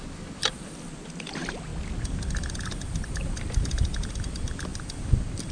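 Water moving against a plastic kayak hull with wind on the microphone, growing louder about two seconds in. A run of fast, light ticks runs from about two to five and a half seconds in.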